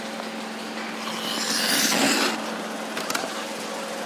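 Ice-rink sound: a steady low hum with a hiss of figure-skate blades on the ice, swelling to a louder scrape about two seconds in and then easing off.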